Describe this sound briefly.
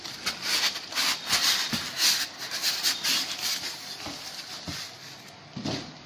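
Rustling, crackling and scraping of packaging as a boxed inverter in polystyrene end caps and a plastic cover is worked out of its cardboard carton.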